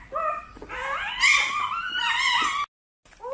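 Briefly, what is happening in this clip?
Newborn puppy crying.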